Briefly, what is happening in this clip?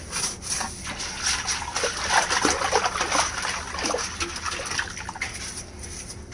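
A toilet brush scrubbing and swishing in the water of a sump pit, scouring iron ochre off the submersible pump and its pipes, with small splashes and scrapes in uneven spells.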